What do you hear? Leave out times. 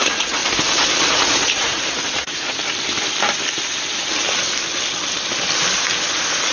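Crab pieces tipped into hot oil and onion-tomato masala in a large iron kadai, frying with a steady sizzle while a flat iron ladle stirs and scrapes against the pan, giving short clicks.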